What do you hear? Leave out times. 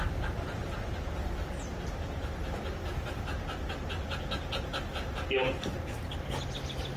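A dog panting in a quick, even rhythm while it sits in front of its handler.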